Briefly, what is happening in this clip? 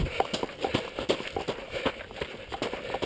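Footsteps crunching on loose stony scree and gravel at a brisk walking pace, a continuous irregular run of crunches and rock clatter.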